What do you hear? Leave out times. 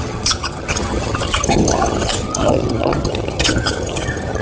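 A person chewing and smacking through a mouthful of yam and owo stew, with frequent irregular sharp wet mouth clicks.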